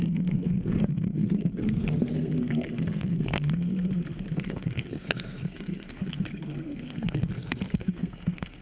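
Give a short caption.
Scuba diver's breathing heard underwater through a camera housing.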